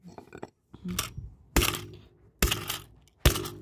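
Plastic casing of a toy walkie-talkie being struck four times, about once a second, each blow a sharp knock and rattle of plastic, as the toy is smashed apart.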